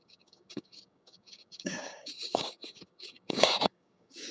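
Irregular scraping and rubbing handling noise from a handheld webcam brushing against a rough crystal specimen and the cloth beneath it, with one louder scrape about three and a half seconds in.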